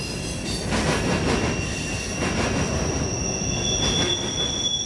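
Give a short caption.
Loaded freight cars (covered hoppers) rolling past, their wheels clattering over the rail joints in a steady rhythm.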